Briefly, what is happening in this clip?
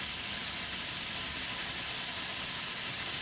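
Steady hiss of steam escaping from the Norfolk & Western Class J 611 steam locomotive.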